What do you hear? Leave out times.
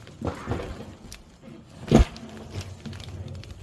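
Footsteps and handling knocks from a hand-held camera being carried through a small room.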